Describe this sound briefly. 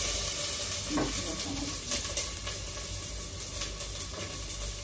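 Onion and garlic sizzling in hot oil in a stainless steel pot, stirred with a wooden spoon that clicks and knocks against the pot now and then.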